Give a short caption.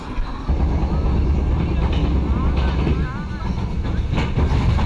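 Jurassic Park ride boat moving off along its water flume.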